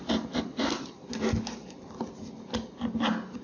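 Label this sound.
vegetable peeler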